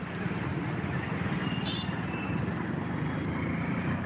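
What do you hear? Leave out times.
Riding a motorcycle through busy city traffic: steady engine, road and wind noise, with vehicle horns honking.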